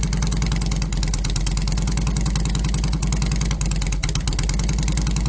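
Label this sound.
motorcycle exhaust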